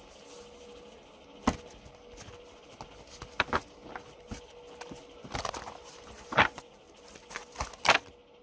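Tarot cards being handled between draws: scattered sharp taps and clicks at irregular moments, about half a dozen, over a faint steady hum.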